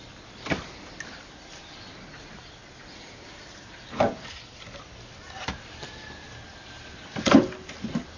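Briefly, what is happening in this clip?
Split firewood logs knocking together as they are lifted off a woodpile and dropped into a wheelbarrow: about six separate wooden clunks.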